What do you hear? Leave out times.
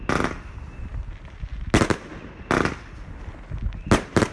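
Consumer firework battery (cake), 'Bulldozer' by China Red, firing shot after shot.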